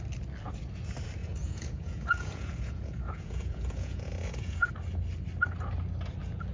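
A hand pressing and smoothing a vinyl graphic decal onto a dirt bike's plastic front number plate, with the paper backing rustling. Three short, sharp squeaks stand out, about two, four and a half and five and a half seconds in.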